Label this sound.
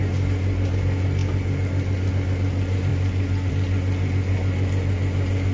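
cooking pot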